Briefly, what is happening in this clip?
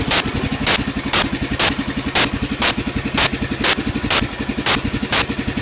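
Honda GB400TT Mk II single-cylinder engine idling steadily.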